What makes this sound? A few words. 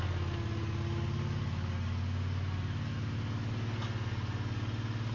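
mower engine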